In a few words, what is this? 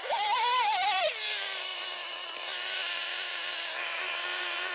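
chainsaw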